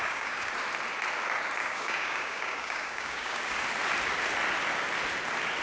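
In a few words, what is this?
applause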